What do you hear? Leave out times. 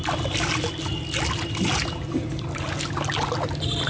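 Shallow water splashing and sloshing irregularly as someone wades through it and works a hand net, over a steady low hum.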